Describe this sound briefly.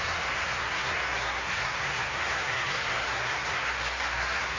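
A large arena crowd applauding, a dense steady wash of clapping.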